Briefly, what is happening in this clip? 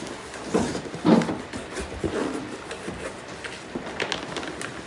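Packing paper and a plastic bag rustling and crinkling as they are handled and pulled out of a cardboard box, with irregular rustles and a few knocks against the box.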